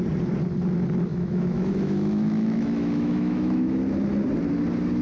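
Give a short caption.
Sport motorcycle engine heard from on board at track speed, with wind rush.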